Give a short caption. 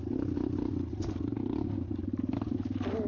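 Suzuki DRZ dirt bike's single-cylinder four-stroke engine running at steady revs, with scraping and clattering from brush against the bike.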